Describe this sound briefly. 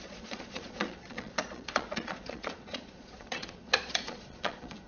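Microfiber cloth rubbing and wiping over a printer's plastic housing and control panel, with many small clicks and taps of gloved fingers on the plastic and buttons.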